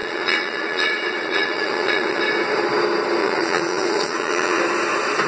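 CNC milling machine running with coolant spraying over a sprocket held in a chuck: a steady mechanical whir and hiss with a held low hum.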